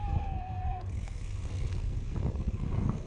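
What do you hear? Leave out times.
Electric mountain bike riding a dirt and gravel trail: a constant low rumble of wind and trail vibration, with tyre crunch and frame rattles.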